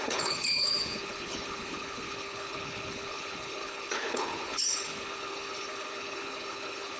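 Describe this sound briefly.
Electric steel bar bending machine running with a steady motor hum.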